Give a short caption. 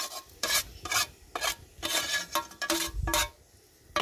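Metal utensils clinking and scraping against a cooking pot or dishes in irregular sharp strikes, some ringing briefly.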